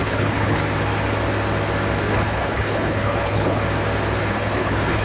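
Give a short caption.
The engine and spinning blade of an Enterprise circular sawmill run steadily, not cutting, while the log is set on the carriage.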